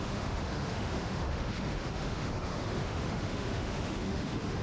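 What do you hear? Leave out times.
Wind rushing over the microphone of a motorcycle riding at speed, with a faint engine note underneath that slowly rises and falls in pitch.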